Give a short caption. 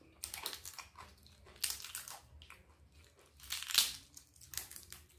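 Crisp papad (fried lentil wafer) cracking and crunching in a run of sharp crackles.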